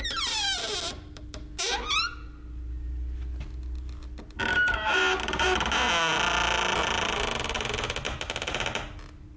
Poznan, Jerzyce district, office - door solo #2
door to the bathroom in my office has the right notes in its hinges. couldn't resist myself to this crisp instrument and ripped a solo quickly